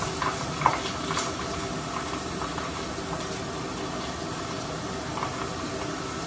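Frying oil sizzling steadily, with a few faint pops in the first second or two.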